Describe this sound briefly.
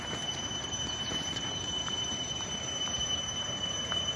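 Outdoor ambience: a steady rushing noise with a continuous high-pitched insect drone, and a few faint ticks.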